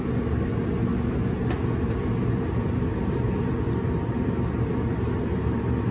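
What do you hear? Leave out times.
Steady low rushing noise of a kitchen ventilation hood and a lit gas burner, with a faint steady hum. A few faint clicks of kitchenware against the saucepan.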